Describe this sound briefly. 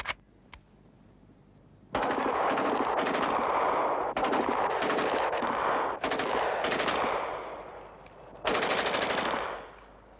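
Kalashnikov assault rifle firing on full automatic.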